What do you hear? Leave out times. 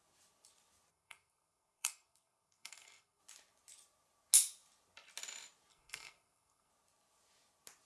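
Hard plastic K'nex pieces clicking and clattering as they are handled and put together, in a run of about eight irregular sharp clicks.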